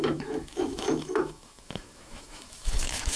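Handwheel of a Singer 66-6 sewing machine being slid onto its freshly oiled shaft. Metal rubs and scrapes in short stretches, then a single click. The loudest sound is a rustling scrape near the end.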